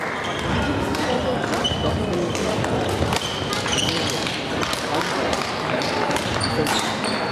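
Busy badminton hall ambience: background voices under repeated sharp clicks of rackets striking shuttlecocks on the courts, with a few brief high squeaks from shoes on the wooden floor.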